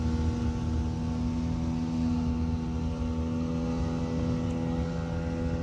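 Speedboat engine running steadily at full throttle, a constant drone with a rushing noise of wind and water over it.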